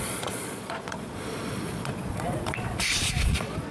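A few light clicks, then a short, loud burst of air hissing about three seconds in as the tire inflator's air chuck is pressed onto the tire's valve stem.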